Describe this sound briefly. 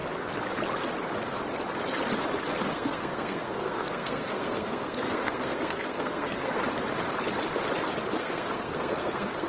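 Fast, shallow river rapids rushing steadily, an even, unbroken sound of running water.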